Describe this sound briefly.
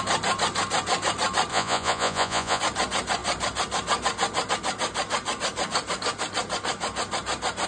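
Electric chaff cutter running and chopping green fodder stalks fed into it: a steady, fast, even chopping rhythm from the flywheel blades over the motor's hum.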